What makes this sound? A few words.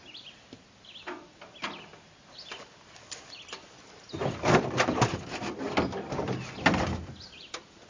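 engine starter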